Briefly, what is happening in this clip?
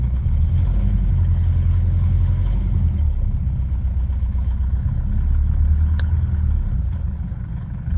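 Four-cylinder diesel engine of a 1982 Hindustan Ambassador idling, heard from inside the cabin as a steady low throb.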